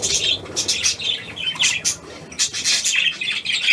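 A flock of budgerigars chattering: many short, quick chirps and squawks overlapping with no pause.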